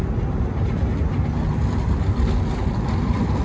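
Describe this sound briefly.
Outdoor street ambience: a steady low rumble of traffic.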